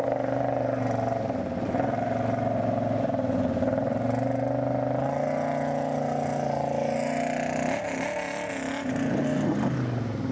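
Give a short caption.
ATV engine running hard and revving up and down as a four-wheeler plows through deep muddy water, with water splashing.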